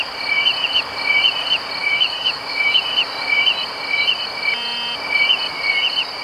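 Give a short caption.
Cricket-like chirping.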